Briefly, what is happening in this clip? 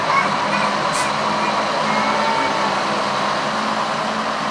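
Busy city street noise: traffic and a lorry running at roadworks, with passers-by talking.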